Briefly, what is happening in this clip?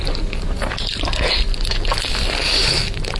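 Close-miked eating: biting, chewing and tearing spicy whole roast chicken, a dense run of sharp, wet mouth clicks and smacks.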